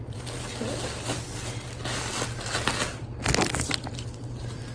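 Plastic candy wrappers and treat bags crinkling and rustling as they are handled, with a burst of sharper crackles a little past halfway, over a faint steady low hum.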